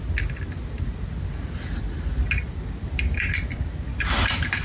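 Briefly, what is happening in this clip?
Fingers handling and turning a small toy car: scattered light clicks and faint rubbing, a few at a time with quiet stretches between.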